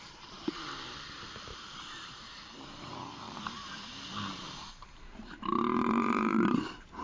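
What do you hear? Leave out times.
Lions and a Cape buffalo at a kill.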